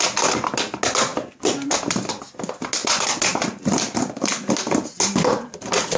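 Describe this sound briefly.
An empty plastic cola bottle being bitten and chewed by a Border Collie: a rapid, irregular run of plastic crackles and crunches.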